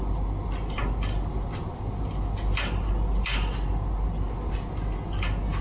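Budgies making scattered soft clicks and short chirp-like ticks, two of them louder about three seconds in, over a low steady hum.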